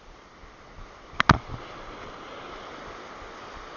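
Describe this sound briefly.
Surf washing on the shore with wind on a microphone mounted on the fishing rod. Sharp handling clicks come from the rod and spinning reel.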